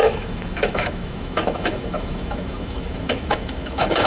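Light clicks and taps of a server backplane circuit board being handled and slid into the sheet-metal grooves of the chassis, a few scattered clicks followed by a quick cluster of clicks near the end.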